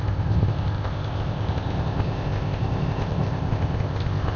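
Honda CG125's single-cylinder four-stroke engine running steadily while the motorcycle is ridden, heard from the rider's position, with a continuous rush of wind and road noise.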